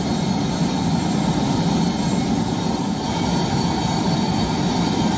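Steady jet aircraft engine noise on an airport apron: an even rumble with a thin, high, constant whine.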